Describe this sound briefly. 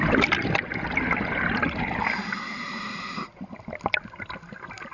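Underwater water noise picked up by a camera in a waterproof housing while the spearfisher swims: muffled rushing and gurgling that swells and fades in surges, with scattered clicks and knocks.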